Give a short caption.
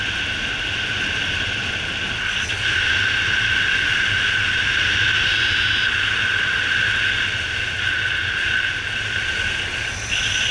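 Airflow buffeting the microphone in paraglider flight, a steady low rumble.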